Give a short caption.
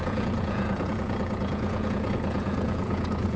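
Boat motor idling with a steady low hum.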